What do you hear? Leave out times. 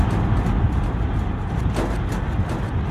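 Chevrolet Nova driving along a road: a loud, steady rumble of engine and road noise with wind buffeting the microphone, slowly fading.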